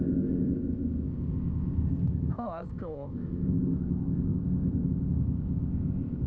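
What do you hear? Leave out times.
ATV engine revved hard as the machine churns through a mud hole.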